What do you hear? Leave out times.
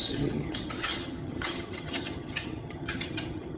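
A toothpick packet being worked open by hand.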